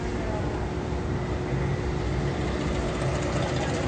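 Electric sewing machine motor running steadily as a line of stitching is sewn, a constant hum with a thin steady tone.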